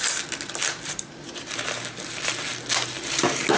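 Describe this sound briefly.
Tissue paper being unfolded and handled, crinkling and rustling in irregular crackles that come louder in patches.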